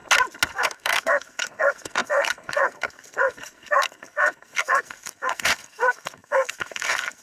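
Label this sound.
dog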